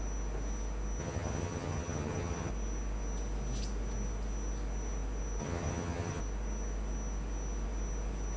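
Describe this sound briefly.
Steady room tone in a quiet lecture room: a low hum with a thin, steady high-pitched whine over it, and a few faint, isolated clicks spread through.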